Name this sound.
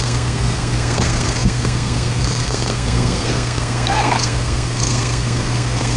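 cat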